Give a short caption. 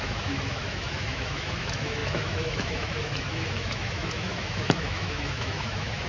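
Steady rain falling on tree leaves.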